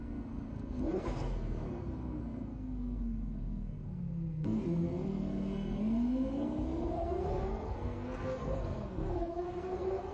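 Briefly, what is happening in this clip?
A car engine revving up and easing off several times as the car accelerates.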